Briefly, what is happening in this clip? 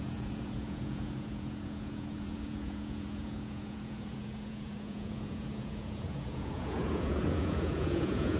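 Ryko Radius HT automatic car wash running. A steady machine hum.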